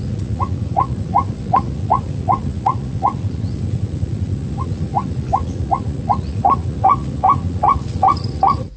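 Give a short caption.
White-breasted waterhen calling.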